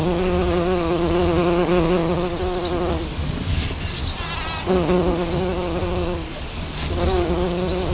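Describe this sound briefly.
A bee buzzing in flight, a low hum with a wavering pitch that comes and goes in several bouts.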